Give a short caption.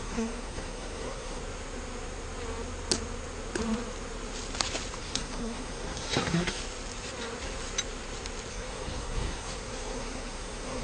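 Honeybees buzzing steadily around an open hive during a package installation. Scattered sharp wooden knocks and clicks from hive frames being handled and set into the box.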